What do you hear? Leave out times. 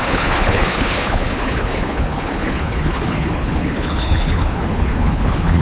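Busy city road traffic: a steady rumble of engines and tyres.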